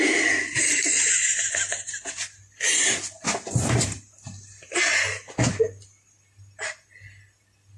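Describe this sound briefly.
A woman's breathy giggling and breathing in short bursts, mixed with handling noise as she rummages among bottles and jars.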